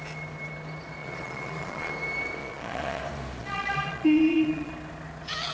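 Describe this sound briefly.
Tram running: a steady low electric hum over a rumbling ride noise.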